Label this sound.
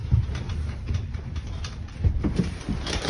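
footsteps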